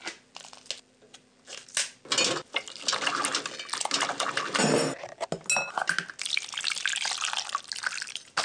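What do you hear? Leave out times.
A quick run of close-miked kitchen handling sounds: a styrofoam box, water in a steel stockpot holding a lobster, and gloved hands pressing panko breadcrumbs. It is heard as many short crackles and knocks with brief quiet gaps between them.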